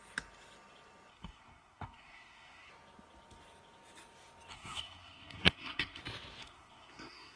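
Scattered light knocks and clicks from handling as the phone camera is repositioned, the loudest just before five and a half seconds in among a short cluster, over a faint steady hum.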